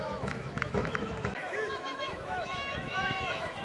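Live football match sound: voices shouting on the pitch and in the stands, with a few sharp knocks in the first second and a half, likely the ball being kicked. A long rising and falling shouted call stands out about halfway through.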